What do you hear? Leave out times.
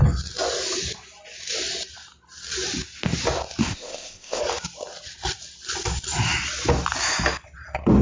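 Irregular rubbing and scraping strokes on a writing surface, with a couple of dull knocks: a board being wiped clean.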